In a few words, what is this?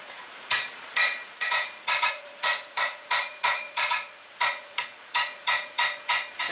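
hammer on anvil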